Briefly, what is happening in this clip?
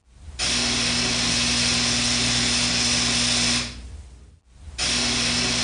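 A steady hiss with a faint low hum.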